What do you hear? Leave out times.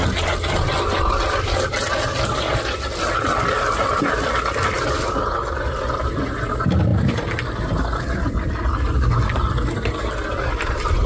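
Water running from a garden hose and splashing into a shallow pool in a cement-plastered block basin.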